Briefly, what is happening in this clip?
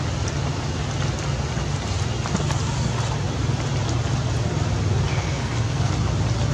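Steady rain falling, an even hiss with scattered small drop ticks, over a steady low rumble.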